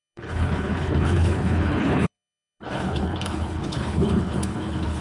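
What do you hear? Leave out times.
Sleeper train running at speed, heard from inside the carriage: a steady low rumble of wheels on the track with occasional light clicks.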